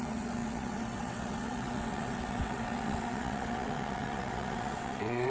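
Cooling fans of the CNC control box's switching power supplies running: a steady whir with a low electrical hum.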